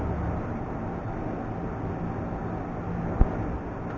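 Steady low rushing background noise, with one sharp click about three and a half seconds in as a camera is handled on a tripod head.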